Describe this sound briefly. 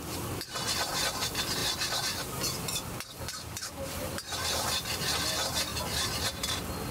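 A steel spatula stirring and scraping bhurji around a black wok, metal rasping against the pan in repeated strokes.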